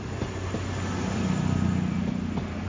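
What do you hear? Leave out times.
CrossCountry Voyager diesel multiple unit running past.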